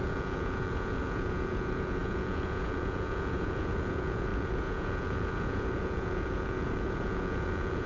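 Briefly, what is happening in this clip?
Yamaha R-series sport bike's engine held at high revs at full throttle near top speed, moving from 5th into 6th gear, its pitch steady while the speed creeps up, under loud wind rush.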